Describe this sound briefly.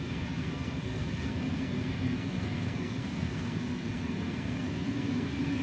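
SNCF TER train of Corail coaches worked by a BB 22200 electric locomotive, moving through the station: a steady rumble of wheels and running gear with a low hum.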